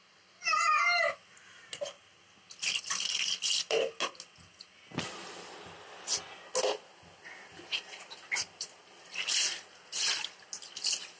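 A cat meows loudly once, about half a second in, then a run of short wet splashes and rubbing sounds as it is scrubbed and doused with water.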